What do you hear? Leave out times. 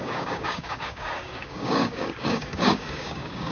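Plastic ice scrapers scraping ice and snow off a frosted car windshield, in repeated, uneven strokes.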